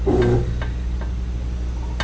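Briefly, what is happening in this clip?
Washing machine running in the background.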